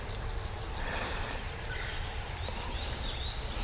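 Steady outdoor background noise with a low rumble, and a few faint rising-and-falling bird calls about three seconds in.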